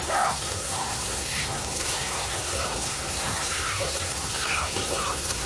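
Steady splashing of a ground-level splash-pad fountain, its water jets spraying onto wet paving, with children's voices calling out over it at times.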